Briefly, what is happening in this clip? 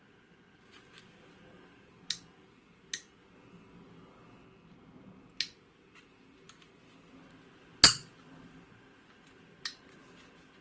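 Small metal toggle switches flipped by hand, setting a binary code.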